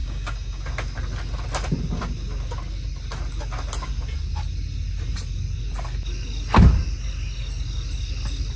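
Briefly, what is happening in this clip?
Crickets and other insects chirring steadily.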